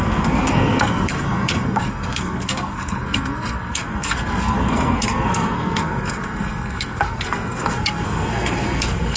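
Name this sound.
kitchen utensils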